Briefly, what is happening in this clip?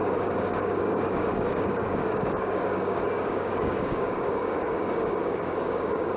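Touring motorcycle cruising at a steady speed: a constant engine hum and road noise picked up by a microphone inside the rider's helmet chin guard, with a few sharp clicks.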